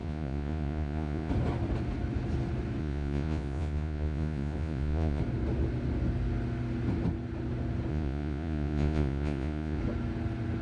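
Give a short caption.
Interior running sound in the motor car of a JR 103 series 1500 subseries electric train at speed. A steady traction-motor and gear whine sits over the wheels' rumble and clicks from the rail joints.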